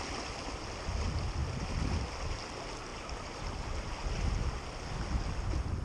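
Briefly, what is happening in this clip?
Creek water rushing over shallow shale ledges and riffles: a steady, even wash.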